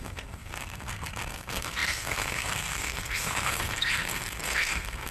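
Plastic bag crinkling and rustling in irregular bursts with many small clicks, getting louder about one and a half seconds in, as the bag of food is handled while feeding the monkeys.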